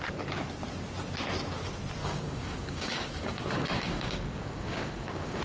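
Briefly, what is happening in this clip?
A WTB saddle being fitted onto a seatpost's clamp by hand: irregular light metallic clicks and taps from the saddle rails and clamp parts.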